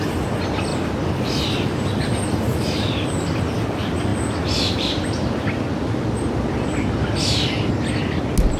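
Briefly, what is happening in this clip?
Birds chirping sporadically over a steady outdoor background hiss.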